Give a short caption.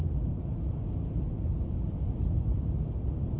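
Steady low rumble of road and engine noise inside a moving car's cabin.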